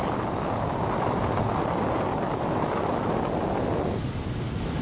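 Kia Sportage heard from inside the cabin while accelerating at high speed: a steady engine drone under loud wind and road rush. About four seconds in, the rush thins out while the low drone carries on.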